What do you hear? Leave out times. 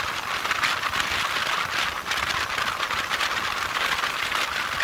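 Motorcycle running on the move.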